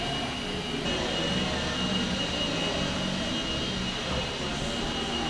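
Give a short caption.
Steady background roar of a large covered hall, with a thin, constant high whine running through it and no distinct knocks or thuds.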